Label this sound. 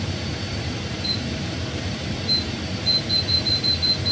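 oven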